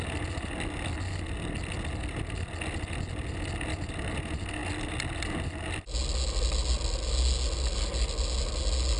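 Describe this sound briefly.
Wind rushing over a bicycle-mounted GoPro Hero, with tyre rumble from rolling along paved road.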